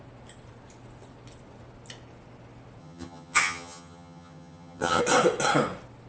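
A man coughing and clearing his throat, a rough burst of about a second past the middle, after a single short sharp sound about halfway through.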